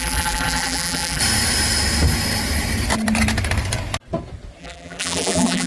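A car rolling slowly on concrete with its engine running, a few sharp clicks near the end. After a cut, a loud crunching and crackling about five seconds in as a tyre crushes small plastic objects.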